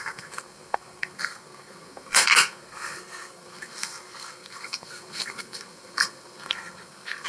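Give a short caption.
Small plastic tackle box handled, its clear compartment lids snapping open and shut: several sharp plastic clicks with quieter rubbing and tapping between them.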